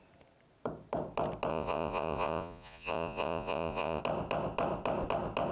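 A hammer driving a steel nail into a plastered wall: quick, even blows at about four a second, each with a short metallic ring. They start about half a second in and pause briefly near the middle.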